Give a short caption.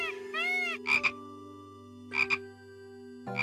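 Animal calls.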